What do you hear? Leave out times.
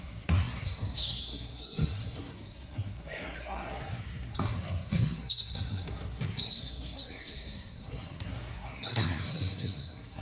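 Basketball game in a large gym: the ball bouncing on the hardwood court in repeated sharp thuds, with players' voices calling out, all echoing in the hall.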